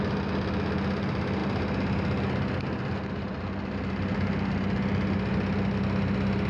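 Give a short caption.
An engine running steadily at a constant speed.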